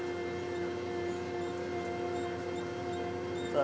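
McCormick XTX diesel tractor running steadily under load while pulling a disc harrow, heard from inside the cab as an even drone with a clear steady tone.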